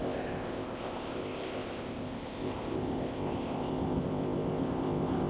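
Ocean surf breaking and washing up the beach, a steady rushing wash, with wind buffeting the microphone.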